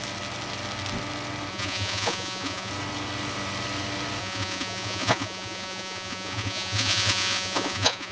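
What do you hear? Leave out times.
Food sizzling and frying in a wok, with hissing surges as ingredients hit the hot metal and a metal ladle clacking and scraping as it stirs, over a steady kitchen hum.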